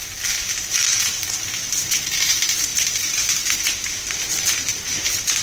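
Kitchen knife slicing a peeled white radish into rounds on a plastic cutting board: faint, irregular crisp taps as the blade cuts through the radish and meets the board.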